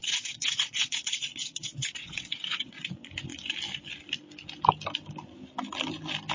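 Plastic-foil snack bag crinkling as it is cut open with scissors, then light puffed corn-ball snacks spilling out onto a cardboard box, a dense run of small clicks and rattles.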